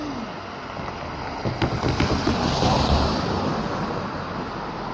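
Road traffic at a railway level crossing: a car's engine and tyre noise build from about two seconds in, with a few sharp clicks as it comes over the crossing.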